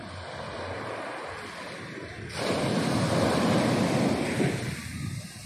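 Ocean surf washing onto the beach. The sound grows suddenly louder about two seconds in as a wave breaks and foams up the shore, then eases off near the end.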